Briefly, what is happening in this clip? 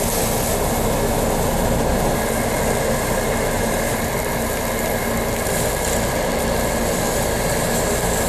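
Pork sizzling on a ridged tabletop grill plate: a steady hiss of frying fat over a constant background hum.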